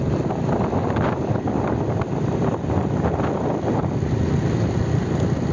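Steady low rumble of a vehicle driving along a road, road and engine noise without a break.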